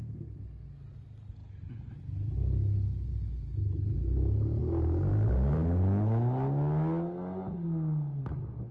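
Seat Leon 1.8 TSI turbocharged four-cylinder accelerating past with its rear and intermediate silencers removed, the exhaust loud and raspy. The revs climb steadily for about three seconds, then fall back near the end.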